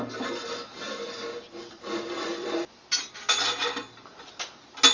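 Metal parts being fitted onto a steel drill-press column: a cast collar and toothed steel rack scraping and rubbing against the column, then several short, sharp metal clinks in the second half.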